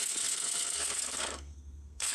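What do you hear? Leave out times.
Small motorcycle engine running with a loud, terrible-sounding mechanical rattle, typical of something loose or broken inside the engine.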